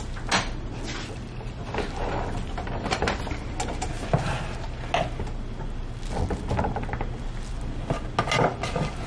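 Silicone spatula stirring and scraping fried rice, veggie crumble and broccoli around a nonstick skillet. Irregular knocks of the spatula against the pan are louder than the steady scraping, with a cluster of them near the end.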